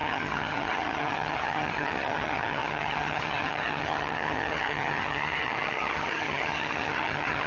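A waterfall and stream rushing over rocks: a steady, unbroken water noise.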